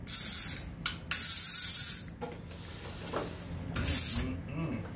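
An Avet MXL lever-drag fishing reel being worked by hand, its ratchet clicker giving three short, high-pitched buzzing bursts: two close together, then a third a couple of seconds later.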